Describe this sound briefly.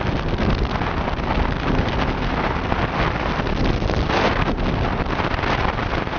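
Wind buffeting the microphone of a Triumph Street Triple at road speed.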